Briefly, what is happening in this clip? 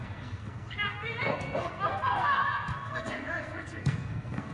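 Players shouting to each other during a soccer game.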